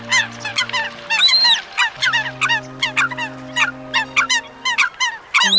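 Eurasian coots calling: a rapid series of short, sharp calls, several a second, with a longer arching call about one and a half seconds in and another near the end. Steady low tones are held underneath.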